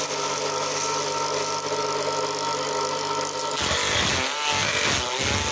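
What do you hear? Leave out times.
Homemade corn-stalk shredder running: an electric motor spins a scythe-blade cutter inside a sheet-steel housing with a steady hum.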